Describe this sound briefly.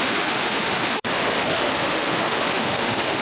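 A small waterfall and rapids, white water rushing steadily over and between boulders into a pool.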